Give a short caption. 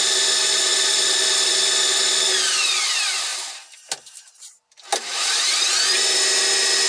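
Metal lathe running with a steady whine of several tones.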